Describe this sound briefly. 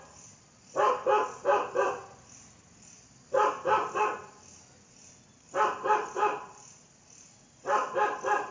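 A dog barking in five bouts of about four quick barks each.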